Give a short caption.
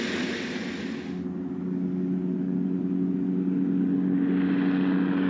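NASA's Ikhana drone, a Predator B with a turboprop engine driving a pusher propeller, taking off and climbing away. It opens with loud, rushing engine noise broken by three brief dropouts.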